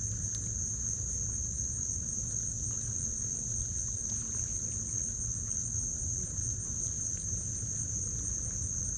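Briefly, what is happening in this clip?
Insects droning.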